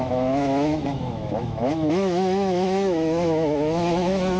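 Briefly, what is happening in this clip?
2011 KTM 150 XC's two-stroke single-cylinder engine revving under hard throttle.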